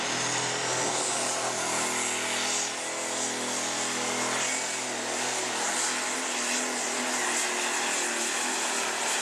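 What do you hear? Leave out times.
Turbocharged diesel engine of a light pro stock pulling tractor running flat out under load while it drags the weight sled.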